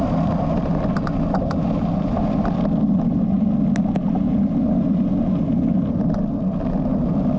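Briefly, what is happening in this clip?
Steady, loud drone of a vehicle travelling along a gravel dirt road, with a few faint clicks scattered through.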